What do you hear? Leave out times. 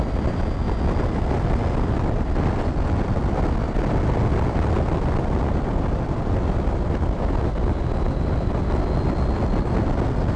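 Motorcycle riding at speed, heard from the rider's own microphone: a steady rush of wind buffeting the mic, with the engine running underneath, its pitch slowly rising and falling.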